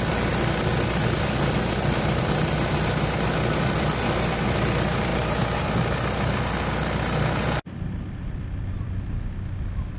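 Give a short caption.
Komatsu PW98MR-6 wheeled excavator's diesel engine running steadily, heard close up in the open engine bay.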